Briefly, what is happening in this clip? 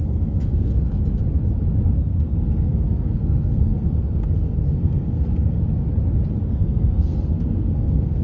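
Steady low rumble of Airbus A350 cabin noise on final approach: the engines and airflow heard from inside the passenger cabin, with a few faint clicks.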